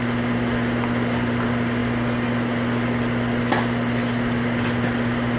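Steady low hum with a hiss of background noise, and a single sharp pop of a tennis ball being hit or bounced about two-thirds of the way through.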